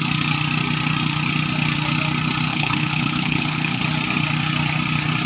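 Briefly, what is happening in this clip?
A small engine running steadily at a constant speed, giving an even, unbroken hum.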